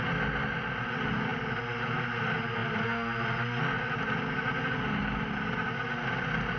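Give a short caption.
FPV drone's motors and propellers whirring, picked up by its onboard camera, the pitch rising and falling with the throttle.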